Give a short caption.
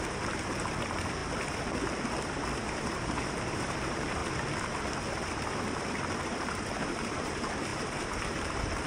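Steady, even hiss of falling water splashing, unchanging throughout.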